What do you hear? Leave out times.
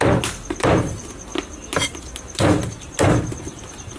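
Cleaver chopping a pig leg into chunks on a wooden chopping board.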